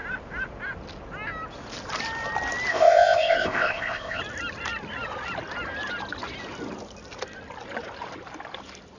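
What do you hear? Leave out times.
A flock of waterbirds calling together in several bouts of overlapping cries.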